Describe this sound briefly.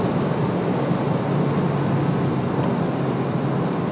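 Honda Civic heard from inside the cabin while slowing down from over 80 mph: road and wind noise with the engine running underneath, slowly getting quieter as speed drops.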